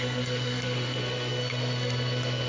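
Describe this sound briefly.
Spindle motor of a mini 4-axis CNC router running steadily: a constant low hum with a faint higher whine. A few faint clicks sound over it.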